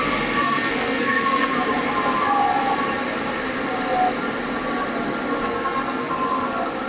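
Double-head PVC profile cutting saw running idle, a steady mechanical hum with a faint whine and no cut being made.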